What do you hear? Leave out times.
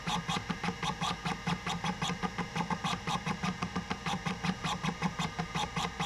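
Hitachi DK505-2 26 MB stepper-motor hard drive doing random seeks under a benchmark.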